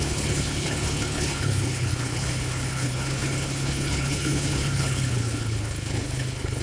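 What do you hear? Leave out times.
ATV engine running steadily while riding a dirt trail, heard from the rider's seat.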